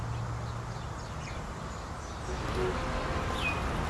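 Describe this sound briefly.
Outdoor street ambience.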